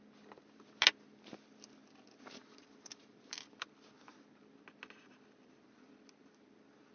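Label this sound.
handsaw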